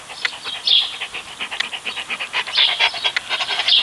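Black Labrador retriever panting, its breaths coming as hissing puffs about once a second, with light clicks in between.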